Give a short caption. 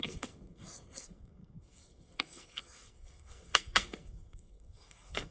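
Wood campfire crackling: irregular sharp pops and snaps over a steady hiss.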